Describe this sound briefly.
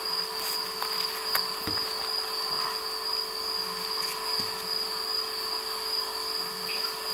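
Insects trilling in one steady, continuous high tone, with a constant low hum underneath.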